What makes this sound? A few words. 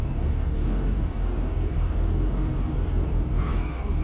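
buggy engine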